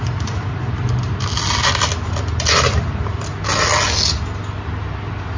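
Packaging being handled: a mop pad and its protective wrap rustling and scraping in three short scuffs about one and a half, two and a half and three and a half seconds in, over a steady low hum.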